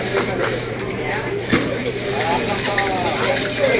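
Indistinct talk among people in a hall over a steady low hum, with a single sharp knock a little under one and a half seconds in.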